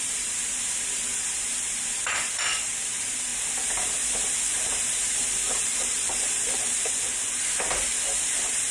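Chopped tomato, onion and greens sizzling in a nonstick frying pan as a wooden spoon stirs and scrapes through them, with a steady hiss. Two sharp knocks of the spoon against the pan come about two seconds in, and another smaller one comes near the end.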